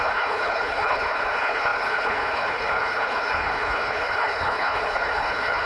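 Steady radio static from a ten-meter radio receiver's speaker: an even hiss with no signal on the channel, heard after the transmitter has been unkeyed.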